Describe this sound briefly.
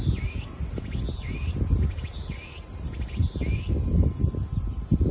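A bird calling repeatedly.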